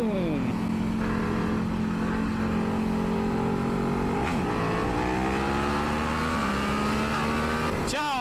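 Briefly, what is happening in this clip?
Sport motorcycles pulling away from a stop and accelerating through the gears, the engine pitch climbing and dropping with each shift.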